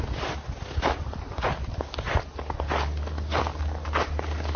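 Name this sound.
footsteps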